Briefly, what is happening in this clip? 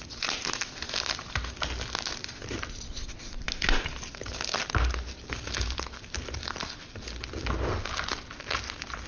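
Blocks of Plain Jane Cap gym chalk snapping and crumbling in the hands.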